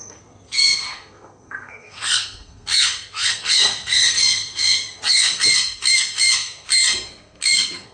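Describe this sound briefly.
Monk parakeet giving loud, harsh squawks over and over in runs while it is held and its wounded foot is treated: distress calls at being handled.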